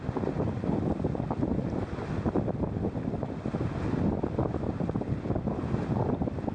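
Hobie catamaran hull cutting through choppy lake water at speed: a steady rush of water with many small splashes of spray, mixed with wind buffeting the microphone.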